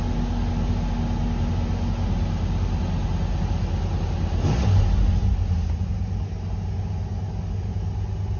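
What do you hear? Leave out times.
1985 Ford Mustang's 5.0-litre V8 cold-started.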